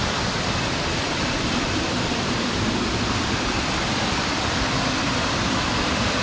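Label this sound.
waterfall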